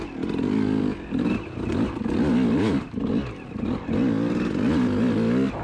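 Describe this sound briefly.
Yamaha YZ250 single-cylinder two-stroke dirt bike engine being ridden, revving up and dropping off again and again as the throttle is worked.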